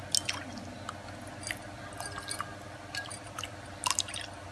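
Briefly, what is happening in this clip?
Metal ladle stirring a thin liquid sauce in a ceramic bowl: irregular light clicks and clinks of the ladle against the bowl with soft liquid sloshing, over a steady low background hum.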